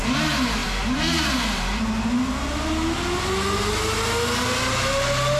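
Supercharged VW 2.0-litre eight-valve four-cylinder engine revving: two quick throttle blips, then a long steady climb in revs under load, as in a dyno pull.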